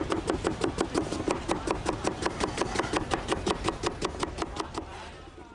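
Cleaver chopping a young green mango into thin slices on a wooden cutting board: rapid, even knocks of the blade on the board at about six strokes a second, fading out about five seconds in.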